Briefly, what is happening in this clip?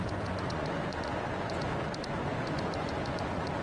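Cabin noise of a heavy vehicle driving at road speed: a steady engine drone over tyre and road noise, with a light ticking rattle throughout.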